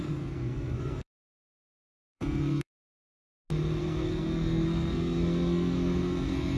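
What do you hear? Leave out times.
A car's engine and exhaust heard from inside the cabin while driving, revving up and falling back with each gear change several times.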